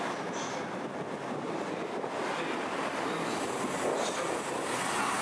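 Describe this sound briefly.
A train running on the rails through the station: a steady noise of wheels on track.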